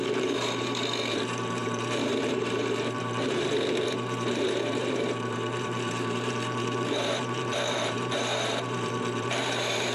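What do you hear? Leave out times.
End mill cutting metal: a steady motor hum under a rough, chattering cutting noise.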